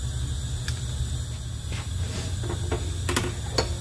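Light metallic clicks and taps from the parts of a disassembled Graco T1 transfer pump being handled while its seals are removed. The taps are scattered, with the sharpest ones a little past three seconds in, over a steady low hum.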